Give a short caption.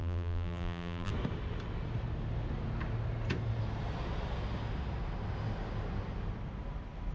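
Commercial microwave oven heating with a steady hum.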